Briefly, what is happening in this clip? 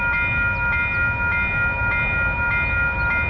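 A Western-Cullen-Hayes (WCH) railroad crossing bell rings steadily and rapidly throughout.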